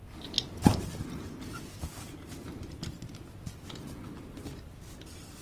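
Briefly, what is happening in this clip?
Hard plastic toy robot figure being handled and adjusted.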